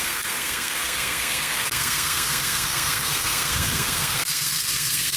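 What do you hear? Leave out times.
Strips of breakfast bacon sizzling in a hot cast-iron skillet as their fat renders out, a steady crackle that grows slowly louder.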